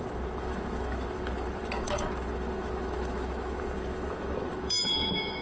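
Masoor dal with potatoes simmering in a pan, a steady soft bubbling. Near the end a glass pan lid with a metal rim is set down on the pan with a sharp clink that rings briefly and fades.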